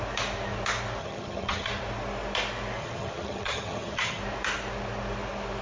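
Plastic retaining clips of a Dell Precision 7510's LCD bezel snapping into place as the bezel is pressed around the screen: about eight sharp clicks at irregular intervals.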